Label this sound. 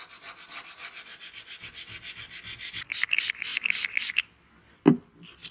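sandpaper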